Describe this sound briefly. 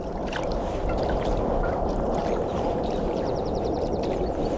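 Sea kayak being paddled on calm water: water trickling and dripping off the paddle and lapping at the hull, with a few sharper splashes of the paddle blade.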